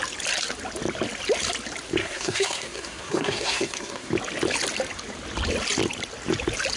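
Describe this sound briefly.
Kayak paddle strokes in calm canal water.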